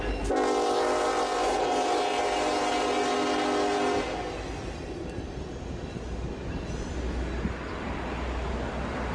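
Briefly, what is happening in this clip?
Norfolk Southern SD70ACe diesel locomotive's air horn sounding a series of six blasts as it approaches and passes.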